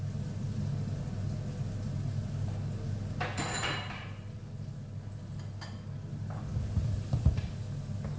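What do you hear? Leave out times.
Chopped shallot and ginger frying in hot oil in a frying pan: a steady sizzle over a low hum.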